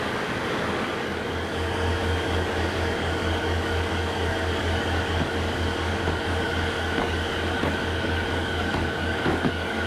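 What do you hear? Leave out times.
A train at a station.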